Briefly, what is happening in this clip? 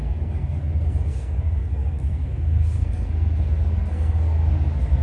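A steady low rumble, with a few faint, short ticks above it.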